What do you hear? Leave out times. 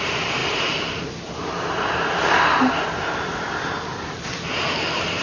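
A woman breathing slowly and audibly while lying at rest, a few long breaths in and out.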